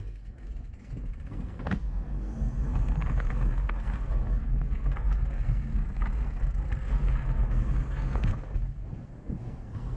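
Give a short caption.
Fat-tyre bike rolling along a dirt trail and wooden boardwalk, heard from a camera on the handlebars.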